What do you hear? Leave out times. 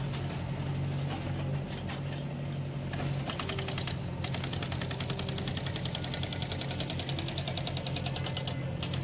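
Diesel engine of a JCB 3DX backhoe loader running steadily as it digs, a low even drone with a fine rapid pulse.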